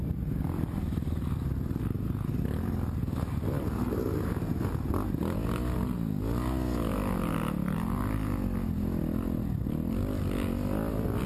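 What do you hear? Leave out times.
Yamaha YZ250FX dirt bike's single-cylinder four-stroke engine running hard under race riding, its revs rising and falling continuously.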